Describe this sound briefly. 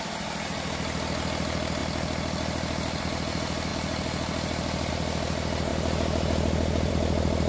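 2008 Cummins ISB 6.7L inline-six turbo diesel idling steadily on a test stand.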